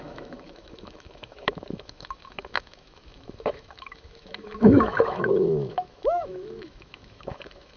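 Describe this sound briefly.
Muffled underwater sound from a submerged camera: scattered sharp clicks and crackles.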